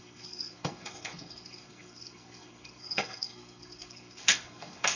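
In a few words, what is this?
cat toy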